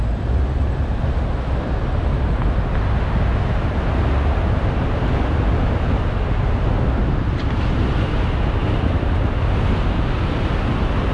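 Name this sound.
car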